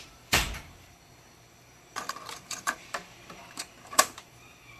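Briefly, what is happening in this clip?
Cassette tape being loaded into the flip-out cassette door of a TEAC V-95RX cassette deck.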